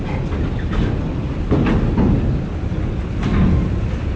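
Heavy semi-trailer carrying a coal railway wagon rolling slowly past: a loud, low rumble with a couple of sharp metallic knocks.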